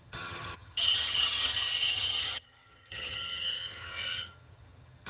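Angle grinder sanding a wooden axe handle pressed against its disc: a high-pitched whine with scraping, loudest for about a second and a half in the middle, broken by a few abrupt silent gaps.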